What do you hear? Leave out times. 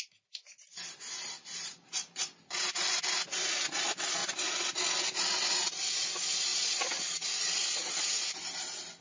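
Hand sanding: sandpaper scraping back and forth in long runs.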